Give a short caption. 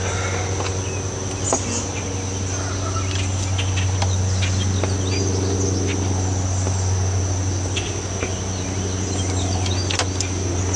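Steady high-pitched drone of insects over a low steady hum, with a few sharp clicks from Phillips screws and plastic dash trim being worked loose.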